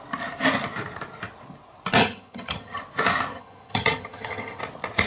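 Plastic K'nex rods and connectors clicking and clacking as they are pushed together and set down on a wooden table. A few sharp clicks stand out among softer handling noises, the loudest about one and a half seconds in.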